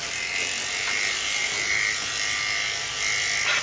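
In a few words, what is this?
hair clippers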